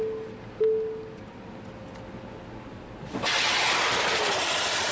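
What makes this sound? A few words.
car wash spray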